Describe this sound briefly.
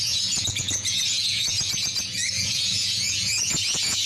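A flock of peach-faced lovebirds in a cage chattering together: a dense, continuous high-pitched chatter with squawks. A low steady hum sits under it for stretches.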